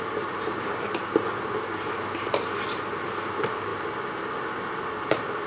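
A ladle stirring simmering milk and rice in a metal pot, clinking sharply against the pot now and then, over a steady fan-like hiss.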